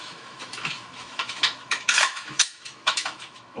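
Dry rifle handling: a quick run of a dozen or so sharp clicks and clacks of an AR-style rifle and its magazine being worked during a reload demonstration, starting about a second in and stopping shortly before the end.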